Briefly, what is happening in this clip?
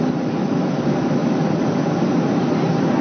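Steady jet-engine and airflow noise of a Boeing 737 heard inside the cabin: an even, unbroken rumble with two faint steady hums running through it.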